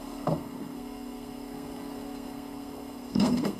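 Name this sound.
incubator rollers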